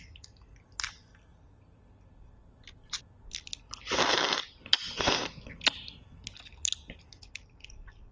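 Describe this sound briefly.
Close-miked eating of steamed lobster: shells cracked and peeled apart by hand in scattered crisp crackles and clicks, with wet chewing in between.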